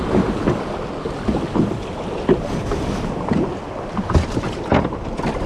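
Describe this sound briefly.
Wind buffeting the microphone over choppy water lapping and slapping against a small boat's hull, with a few sharp knocks and splashes scattered through.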